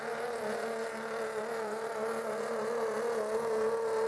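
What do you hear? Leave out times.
Dodge Ram dually's Cummins inline-six turbo-diesel under full load pulling a weight-transfer sled.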